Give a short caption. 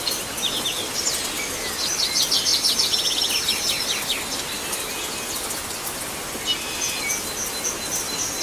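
Steady rain with birds chirping and trilling over it in repeated bouts.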